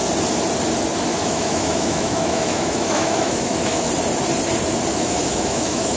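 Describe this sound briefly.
Steady din of seafood processing-plant machinery, with a constant high whine running through it and a few faint knocks.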